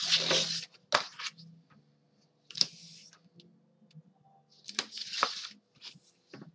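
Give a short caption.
Double-sided score tape being pulled off its roll and pressed down along the edge of chipboard: several short rasping peels.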